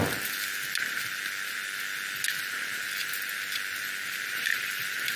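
A few scattered, sharp metallic clicks of hand tools, a wrench and a feeler gauge tapping against the rocker arms while the valve lash is set on a Datsun L-series overhead-cam head, over a faint steady hiss.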